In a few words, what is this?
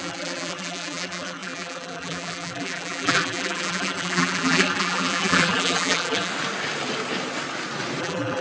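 toy train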